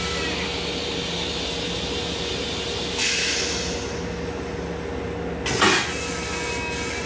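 M7 railcar toilet flushing: a hiss starts about three seconds in, then a short loud rush about six seconds in as the blue fluid drains from the stainless-steel bowl. The steady hum and low rumble of the moving train run underneath.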